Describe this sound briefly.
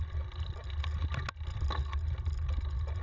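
Heavy wind rumble and buffeting on a mountain-bike-mounted camera's microphone while riding a dirt trail, with tyre and trail noise underneath and a few sharp knocks from bumps.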